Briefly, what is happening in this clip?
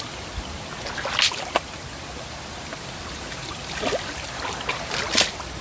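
Water splashing and sloshing as someone wades in shallow muddy water and handles branches, with scattered sharp splashes and knocks.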